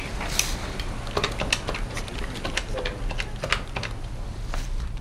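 Desk phone handset lifted and its keypad buttons pressed: a dozen or so short, irregular plastic clicks.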